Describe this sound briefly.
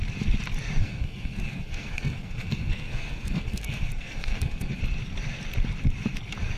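Mountain bike riding fast over a rough dirt trail: a continuous rumble from the tyres and frame, with frequent rattles and clicks from the bike jolting over bumps.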